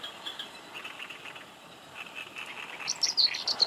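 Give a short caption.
Small birds chirping in three short bursts of rapid high calls, with quiet stretches between.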